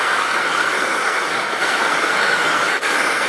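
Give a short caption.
Handheld gas torch flame hissing steadily while heating a rusted, seized exhaust manifold stud in the cylinder head to break it loose.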